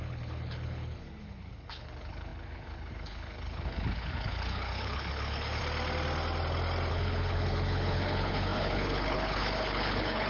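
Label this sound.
tractor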